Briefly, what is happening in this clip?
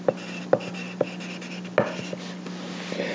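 Handwriting on an iPad touchscreen.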